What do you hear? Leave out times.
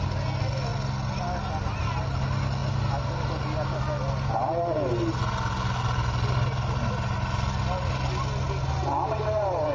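Several combine harvester engines running together in a steady low drone under load, with indistinct voices over them at times.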